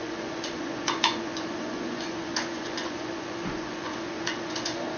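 Lock pick working the pins of a six-pin Thirard Trafic 6 cylinder under tension: small, sharp metallic clicks, about ten, coming irregularly in little clusters.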